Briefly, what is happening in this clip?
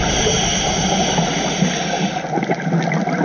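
Muffled underwater rushing and bubbling of scuba breathing through a camera's waterproof housing: a steady churn of exhaled bubbles.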